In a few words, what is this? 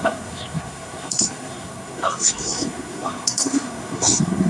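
computer mouse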